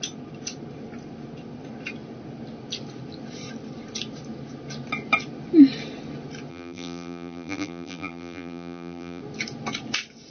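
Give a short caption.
Close-miked eating by hand: scattered sharp clicks, crunches and mouth sounds of fried tofu and raw vegetables being eaten, with light knocks against a stainless-steel plate, over a steady low hum.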